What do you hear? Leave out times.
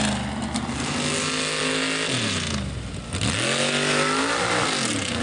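Lifted mud truck on oversized tyres, its engine revved hard again and again as it churns through mud.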